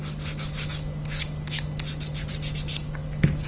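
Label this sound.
reed scraping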